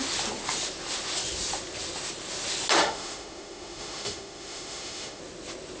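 A baby handling a plastic activity toy: one sharp plastic click about three seconds in, amid faint rustling and small knocks.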